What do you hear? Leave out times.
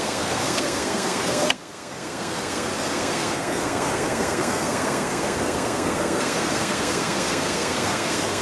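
Steady rush of a waterfall and jungle stream.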